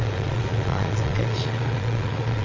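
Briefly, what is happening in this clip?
Steady low hum with an even hiss over it, the running noise of a lampworking torch burning at the glass-bead bench.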